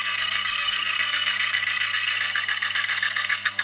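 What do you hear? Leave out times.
Electric meat slicer's circular blade grinding against a block of frozen beef: a loud, high-pitched scraping over the motor's steady hum, the meat too firm for the blade to cut.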